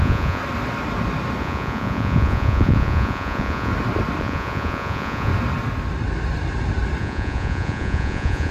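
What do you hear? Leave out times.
A diesel-electric passenger locomotive idling at a station, with a steady low rumble, a couple of low surges and a thin steady whine.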